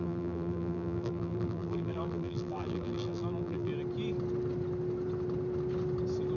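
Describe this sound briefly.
Iveco truck engine with its engine brake applied on a long downhill, a steady high whine over the engine's drone.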